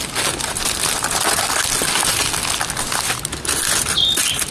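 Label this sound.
aluminium foil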